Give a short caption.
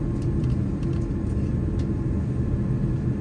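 Steady low rumble and hum inside the cabin of a Boeing 787-9 taxiing after landing, from the engines at idle and the rolling airframe, with a few faint ticks.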